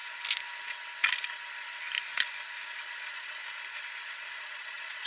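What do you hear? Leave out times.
Hands patting and pressing wet paper pulp onto a plastic grid screen: a few short, faint wet squishes and pats.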